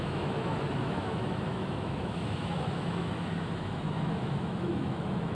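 Steady rumble and hiss of road traffic, with no single vehicle standing out.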